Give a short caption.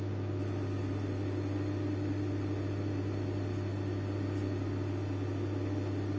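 A steady low electrical hum that does not change, with a few faint clicks as the fabric is handled. No stitching is heard.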